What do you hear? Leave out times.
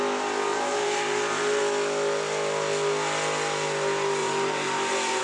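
Pickup truck's gasoline engine held at high, steady revs as the truck drags a weight-transfer pulling sled.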